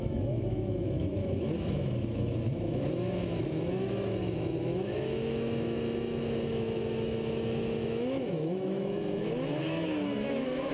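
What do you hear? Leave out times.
Racing motorcycle engine running hard, heard from an onboard camera, its pitch climbing and stepping with gear changes.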